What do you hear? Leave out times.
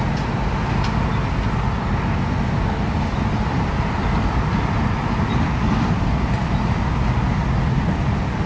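Diesel engine of heavy earthmoving machinery running steadily, loud and low-pitched.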